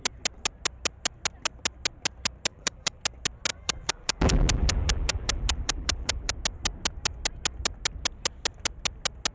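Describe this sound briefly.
Aerial fireworks shells bursting.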